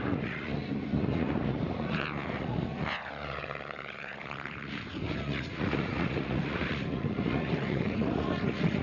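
Electric RC helicopter's rotor blades and motor during aerobatic flight, rising and falling in pitch as it swoops past, under heavy wind noise on the microphone.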